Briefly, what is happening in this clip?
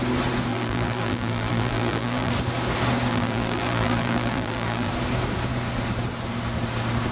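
Motorboat engine running steadily at towing speed, with water rushing past the hull and wind on the microphone.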